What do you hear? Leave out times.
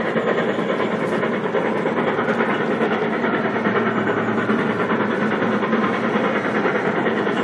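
Steam-hauled train behind a GWR Castle-class locomotive running away into the distance: a steady rumble of wheels on rail that slowly fades.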